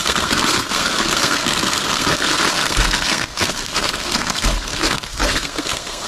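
Plastic zip-top bag crinkling and rustling as raw chicken thighs are shaken and worked around inside it to coat them in dry spice rub.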